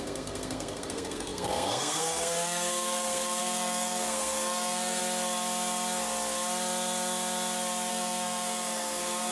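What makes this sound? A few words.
string trimmer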